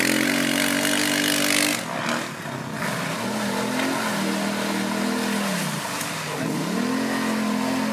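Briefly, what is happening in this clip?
A racing quad bike's (ATV's) engine revving hard.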